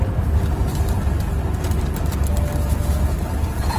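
Steady low rumble of a 10-ton truck's diesel engine idling, heard inside the cab, with faint sizzling from a frying pan and a few light clicks.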